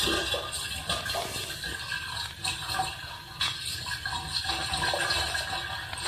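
Water splashing and sloshing in the sewer pipe beneath a bathroom floor drain, heard up through the drain grate, with an irregular wash and a few sharp knocks. The uploader takes it for movement underground.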